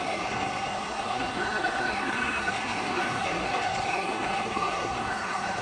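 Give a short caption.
Van Norman No. 24 universal milling machine running, a steady mechanical hum with two steady whining tones from the spindle drive. The spindle turns smoothly with no extra noise, a sign of sound bearings and gearing.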